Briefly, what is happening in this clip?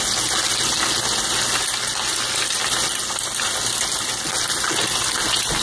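Eggs frying in a cast-iron skillet: a few sharp knocks.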